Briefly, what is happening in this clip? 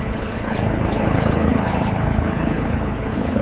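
Airbus Helicopters EC135 hover-taxiing low, its engines and rotors giving a steady drone with a few held tones.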